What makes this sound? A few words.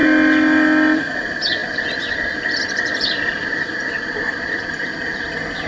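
model train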